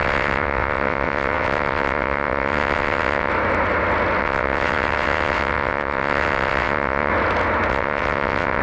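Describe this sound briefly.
Two diesel locomotives hauling a freight train: two blasts on the locomotive horn.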